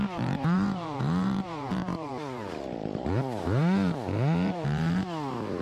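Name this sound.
chainsaw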